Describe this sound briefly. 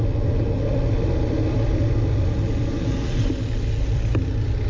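City street traffic heard from a moving bicycle: car engines and tyres under a steady low rumble of wind on the microphone.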